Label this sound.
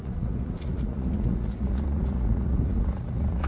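car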